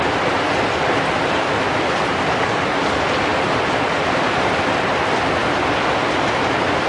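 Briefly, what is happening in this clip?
Steady rain falling on corrugated metal roofs, an even hiss with no let-up.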